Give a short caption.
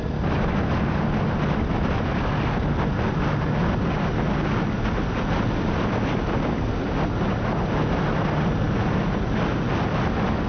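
Motorcycle engine running steadily while riding, its note shifting a little up and down, under a constant rushing noise.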